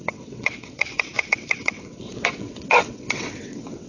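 Kitchen knife chopping garlic cloves on a round wooden chopping board: the blade knocks on the board with a short wooden ring. A quick run of about six chops comes about a second in, followed by a few slower, heavier ones.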